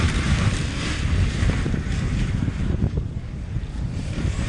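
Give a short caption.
Snowmobile engine and track running as the sled is driven through a cone handling course, the engine note swelling and easing as it goes.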